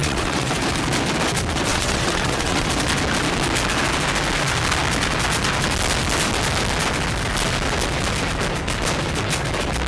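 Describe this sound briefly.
Aerial fireworks bursting in a dense, continuous barrage of bangs and crackles.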